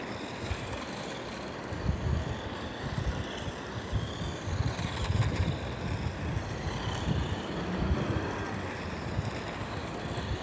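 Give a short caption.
Radio-controlled car's motor whining, rising and falling in pitch again and again as it speeds up and slows down.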